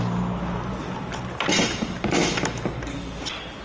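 Low steady hum of a Leister Variant T1 hot-air tape welder fading out about half a second in. This is followed by two sharp knocks a little under a second apart, with a short ring after each.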